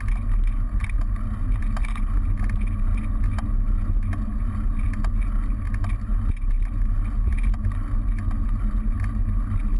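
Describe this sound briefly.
Steady loud rumble of wind and road vibration on a bicycle-mounted camera while riding, with occasional small knocks from bumps in the road.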